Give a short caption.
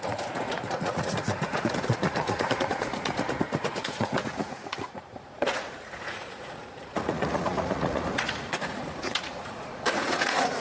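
Skateboard wheels rolling over rough street pavement, with several sharp clacks of boards popping and landing.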